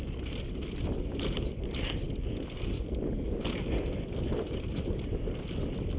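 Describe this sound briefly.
Mountain bike descending a dry dirt and gravel trail at speed: heavy wind rumble on the camera's microphone and the knobby tyres rolling over the ground.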